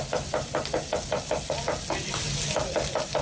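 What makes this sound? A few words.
cleaver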